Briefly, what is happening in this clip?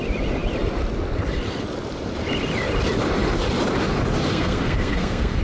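Sea waves breaking and washing against a rocky shore, with wind buffeting the microphone.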